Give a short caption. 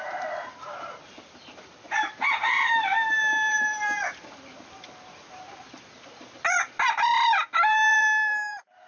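Roosters crowing: four long crows.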